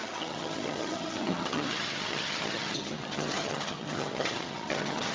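Brokk B90 demolition robot running its hydraulics as its sorting grapple tears down ceiling material. Debris clatters and crashes, densest from about halfway through.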